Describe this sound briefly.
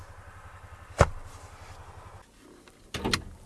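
Clicks and knocks from the leather centre armrest and cup-holder lid of a Mercedes GLB being opened and handled, over a steady low hum in the cabin.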